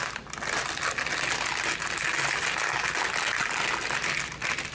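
Thin clear plastic bag crinkling as it is handled in the fingers, the crackling dying away near the end.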